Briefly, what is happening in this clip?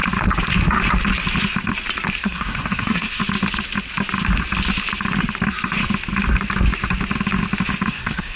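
Mountain bike descending a muddy, leaf-covered dirt trail.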